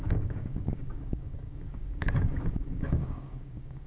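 Handling sounds of thumbs forcing a round wire circlip into a piston's pin-bore groove by hand: low rubbing and scuffing, with a few sharp metallic clicks, one about two seconds in and one near the end.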